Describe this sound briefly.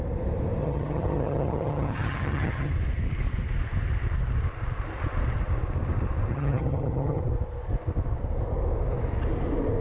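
Loud, steady wind noise on a camera microphone moving at high speed, with the rolling rumble of longboard wheels on asphalt.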